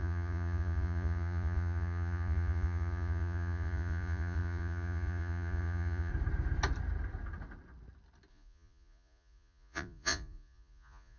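1959 Volkswagen split-window bus's air-cooled flat-four engine idling, heard from inside the cab. About six and a half seconds in there is a sharp click as it is switched off, and the engine runs down and stops within about a second. A few sharp clicks and knocks follow, loudest about nine and a half seconds in.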